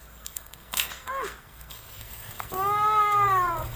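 A cat meowing twice: a short meow just after a sharp click about a second in, then a longer meow that rises and falls near the end.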